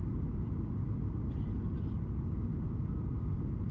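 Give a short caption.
Steady roar of a Boeing 737-800's CFM56-7B engines and rushing air, heard inside the cabin during the descent on final approach. A faint steady high tone sits over the low rumble.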